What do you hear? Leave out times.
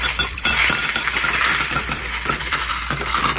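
Water pouring faintly into a glass mug.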